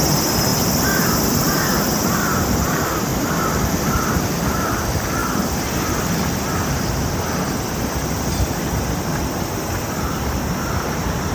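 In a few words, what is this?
crow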